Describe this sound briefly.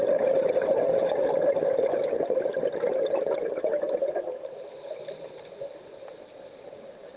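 A scuba diver's regulator exhaling a burst of bubbles underwater.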